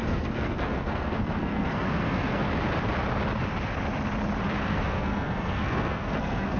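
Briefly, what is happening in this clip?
Heavy wind noise on the microphone at highway speed over the steady drone of a Suzuki Katana's inline-four engine.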